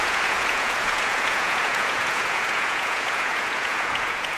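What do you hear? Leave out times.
Audience applauding in a large concert hall.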